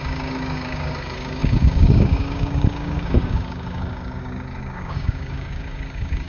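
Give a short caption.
Subaru XV Crosstrek's 2.0-litre flat-four Boxer Diesel engine idling steadily.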